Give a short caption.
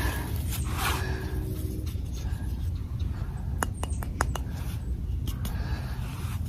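Three loud breaths from the fire-maker after spinning a hand drill.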